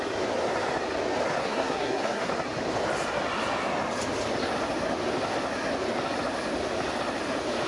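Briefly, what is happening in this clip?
SNCB class 27 electric locomotive and double-deck coaches passing close at speed: a loud rumbling roar of wheels on rail with clicks over the rail joints.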